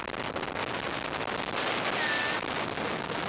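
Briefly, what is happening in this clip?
Motorized passenger boat under way on open sea: the steady noise of its running engine and rushing water, mixed with wind buffeting the microphone.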